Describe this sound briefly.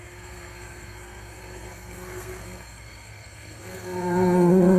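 Bumblebee buzzing in flight.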